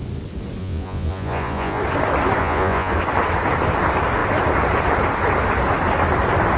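Audience applauding, starting about a second in and holding at a steady level.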